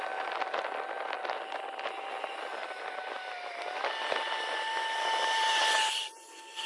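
TYM T474 HST compact diesel tractor running under load while it works wet slush, a steady whine over a rough scraping hiss; the whine steps up a little in pitch about three and a half seconds in.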